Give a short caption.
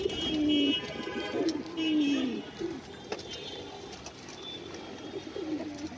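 Domestic pigeons cooing.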